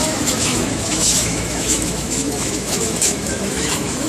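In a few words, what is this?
crowd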